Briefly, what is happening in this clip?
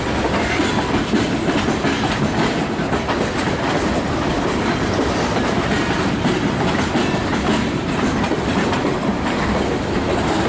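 Freight train of tank cars and boxcars rolling past at steady speed: a continuous rumble with steel wheels clicking over the rail joints.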